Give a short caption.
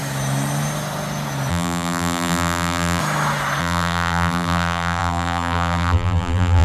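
A first-generation Dodge Ram's Cummins diesel held at high revs during a burnout, its pitch wavering as the rear tyres spin on the pavement.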